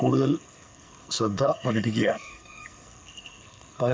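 A man speaking in two short phrases, with a pause after them. Under it runs a steady high-pitched whine, and a few short, faint chirps come in the pause.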